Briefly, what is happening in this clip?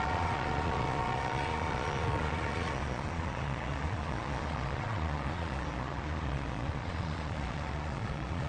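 China Railways QJ class steam locomotive whistle: two short blasts.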